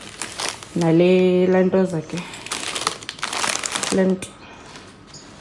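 Plastic packaging crinkling as grocery and cleaning products are picked up and handled: a crackly burst lasting about a second and a half in the middle, between short bits of voice.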